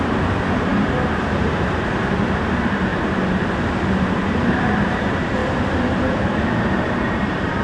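Steady background ambience inside a shopping mall: an even hum, heaviest in the low range, with no distinct events standing out.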